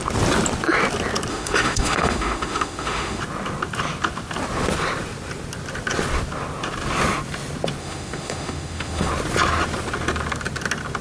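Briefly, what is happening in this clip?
Scattered small clicks, taps and scrapes of a screwdriver working a circuit breaker's terminal screw and a wire being shifted inside an RV breaker panel.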